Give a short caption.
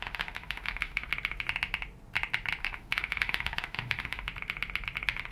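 Fast typing on a mechanical keyboard fitted with Sarokeys Strawberry Wine linear switches: a dense stream of keystroke clacks in runs, broken by several brief pauses.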